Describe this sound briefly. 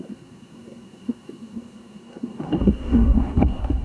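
Water sloshing and bubbling against a GoPro camera's housing as it is moved about at the surface of shallow lagoon water, with a rough low rumble and scattered knocks from handling.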